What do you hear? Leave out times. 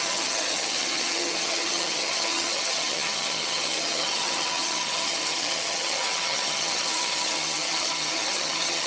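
A machine running steadily and loudly, with a strong hiss and a few faint steady tones under it.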